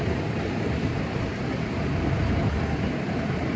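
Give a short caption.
Freight train cars rolling steadily through a grade crossing: a continuous rumble of steel wheels on the rails with occasional knocks, as tank cars give way to a boxcar and open hopper cars.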